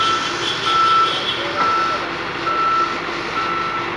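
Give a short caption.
Reverse alarm on a Case road roller beeping steadily in an even on-off rhythm as the roller backs down off a flatbed truck, over its diesel engine running.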